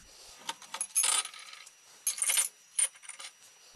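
Chunks of chromium metal dropped into an empty glass beaker, clinking and rattling against the glass in three short bursts.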